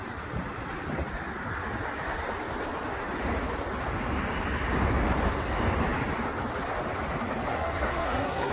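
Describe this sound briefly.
City street ambience: steady road traffic passing along a wide avenue, with low gusts of wind on the microphone now and then.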